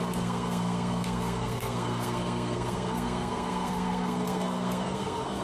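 A steady low mechanical hum, with a few faint light ticks of metal knitting needles over it.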